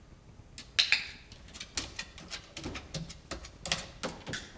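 A chicken's claws tapping and scrabbling on a hard wooden ramp and tabletop as she crosses the agility course: a run of irregular sharp taps and clicks, loudest about half a second in and again about three and a half seconds in.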